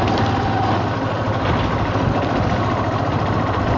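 Motorbike engine running at a steady speed while riding over a dirt track, a constant low hum with road noise.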